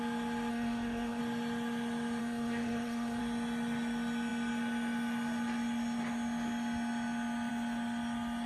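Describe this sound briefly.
Latex mechanical stability tester's high-speed stirrer motor running at about 14,000 rpm, a steady, even whine with a strong low tone and several higher tones.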